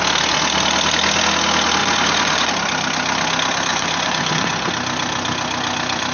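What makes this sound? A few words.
backhoe engine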